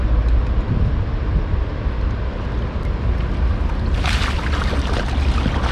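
Steady wind rumble on the microphone over a constant rush of outdoor noise, with a louder hissing rush for a second or two about four seconds in.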